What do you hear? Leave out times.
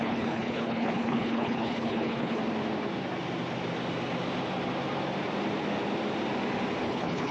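Semi-truck diesel engine under way at low speed.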